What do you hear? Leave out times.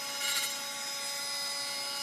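Woodshop power tools over a steady motor hum.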